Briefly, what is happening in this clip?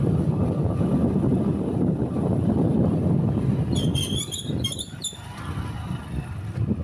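Motorcycle being ridden: the engine runs under a steady rumble of wind noise on the microphone.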